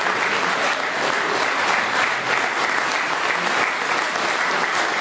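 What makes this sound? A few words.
audience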